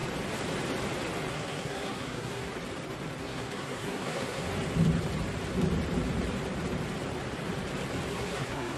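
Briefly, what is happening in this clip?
Steady rain falling.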